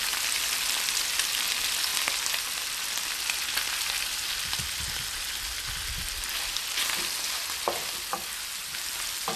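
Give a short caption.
Food sizzling as it fries in a pan, with a utensil stirring and knocking against the pan now and then.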